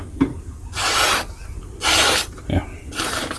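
Hawkbill blade of a Kansept KTC3 folding knife slicing through a sheet of paper in a sharpness test. There are three strokes about a second apart, each a short hiss of cut paper.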